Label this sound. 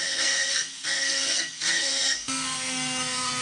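rotary tool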